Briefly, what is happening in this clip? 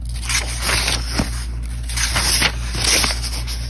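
Paperback book's paper pages being handled and flipped.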